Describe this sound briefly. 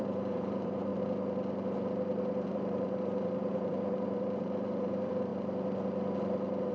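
Goggomobil microcar's air-cooled two-stroke twin engine running at a steady cruising speed, heard from inside the small cabin. The engine note holds level with little change in pitch.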